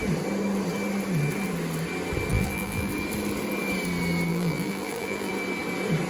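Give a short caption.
Kirby Sentria upright vacuum running steadily while it is pushed back and forth over carpet. A high whine sits over a low motor hum whose pitch dips now and then.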